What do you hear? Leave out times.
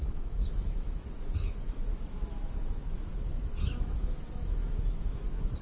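Flying insects buzzing as they pass close by, swelling and fading several times, over a steady low rumble, with short high chirps scattered through.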